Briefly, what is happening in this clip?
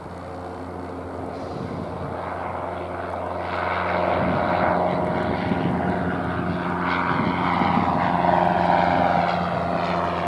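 Single-engine piston propeller plane (high-wing Cessna type) climbing out after takeoff. Its engine and propeller drone grows louder and falls in pitch as it passes overhead.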